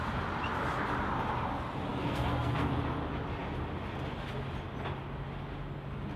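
Grain hopper wagons rolling past on the rails at the tail of a freight train, with a few sharp clicks from the wheels. The rolling sound eases off as the last wagon goes by.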